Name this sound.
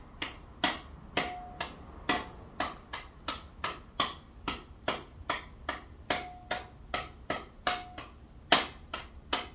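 ice chipping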